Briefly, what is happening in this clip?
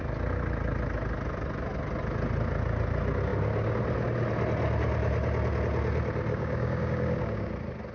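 Old dump truck engine revving under load as the truck pulls up onto a gravel pile.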